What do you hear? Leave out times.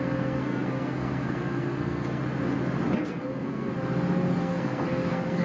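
Caterpillar 330F excavator's diesel engine running steadily while its hydraulics swing the crusher attachment.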